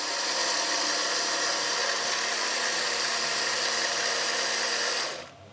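Electric mixer grinder running at full speed, its stainless steel jar grinding cooked tomatoes into a paste; it starts at once, runs steadily and is switched off about five seconds in, winding down.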